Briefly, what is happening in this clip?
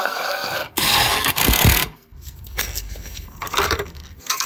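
Hand-work handling sounds from fitting an outdoor power socket: a run of small clicks, rattles and knocks from the plastic socket box, screws, screwdriver and cable.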